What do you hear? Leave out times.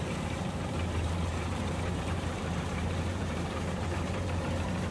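Kubota DC-105X rice combine harvester's diesel engine running at a steady speed, with a loud, even hum and mechanical noise that does not change.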